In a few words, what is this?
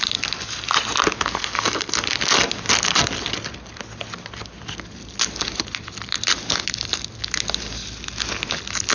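clay and plastic bag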